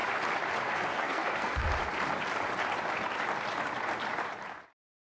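Audience applauding, a dense steady clatter of clapping, with a brief low bump about one and a half seconds in; it cuts off abruptly near the end.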